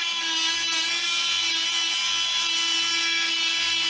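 Corded oscillating multi-tool running steadily at full speed with a high, even whine as its narrow blade cuts a hinge slot into the wooden tailplane.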